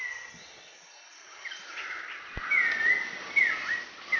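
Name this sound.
animal call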